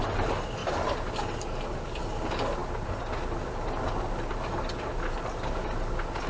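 Camper van rolling slowly over a gravel track, heard from inside the cab: a low engine and road rumble with irregular small ticks and crunches from stones under the tyres.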